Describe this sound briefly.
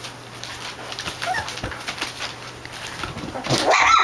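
A litter of young puppies whining and squeaking as they tussle: many short high-pitched cries that rise and fall, coming in clusters with quieter gaps. A couple of sharp knocks stand out.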